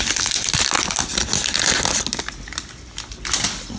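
Foil wrapper of a trading-card pack (2018 Upper Deck Goodwin Champions) being torn open and crinkled by hand. A dense run of crackling lasts about two seconds, then thins to a few faint crinkles.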